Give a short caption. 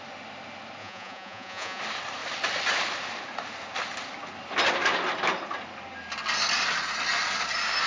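Volvo crawler excavator's diesel engine running steadily while its bucket crunches through the wooden roof and walls of an old barrack building: repeated bursts of cracking, splintering timber and falling debris.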